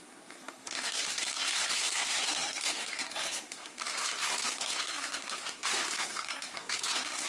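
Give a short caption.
Clear plastic accessory bags crinkling and rustling as the drive's cable and power adapter are handled and unwrapped. The crinkling comes in long bursts with a couple of brief pauses, plus a few sharp clicks.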